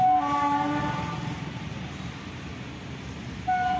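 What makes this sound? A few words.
freight train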